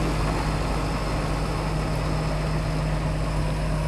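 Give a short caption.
Caterpillar D9 crawler tractor's diesel engine running hard under load as it tows a pull-type scraper that is cutting and filling with dirt.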